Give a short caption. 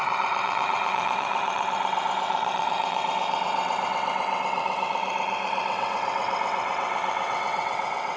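Engine sound of a radio-controlled MAN truck model, a sound module playing a diesel truck engine running and revving as the truck drives.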